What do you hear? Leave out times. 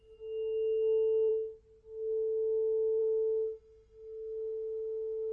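A steady pure test tone, played back as a stereo recording.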